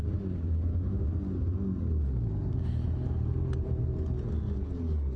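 Ski-Doo snowmobile engine running at low speed as the sled creeps forward, its pitch rising and falling slightly with small throttle changes.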